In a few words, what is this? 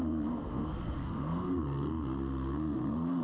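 motocross bike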